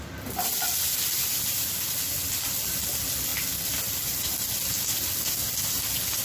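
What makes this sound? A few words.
frying onions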